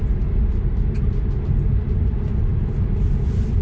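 Steady low road and tyre rumble inside the cabin of a moving 2018 Tesla Model 3 electric car, with no engine note.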